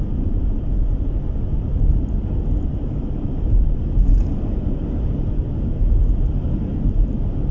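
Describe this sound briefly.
Steady low rumble of a car's engine and tyres on the road, heard from inside the cabin while driving at a steady speed, with a few faint knocks along the way.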